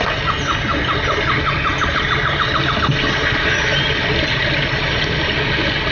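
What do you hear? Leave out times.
Sound Oasis BST-80 sound machine playing a steady, water-like rushing noise track.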